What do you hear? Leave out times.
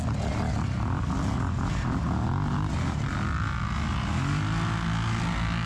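ATV engines revving and accelerating hard in a pack, their pitch swinging up and down as the throttles open and close.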